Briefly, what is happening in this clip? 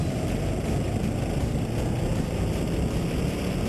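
Go-kart engine running hard while racing, heard onboard the kart as a loud, dense, steady rumble, its note rising and falling slightly through the corners.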